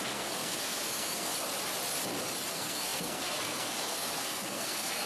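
Sawmill trim-and-sort line running: a lug transfer chain conveyor carrying pine boards, with a steady, loud mechanical clatter of chains, lugs and lumber.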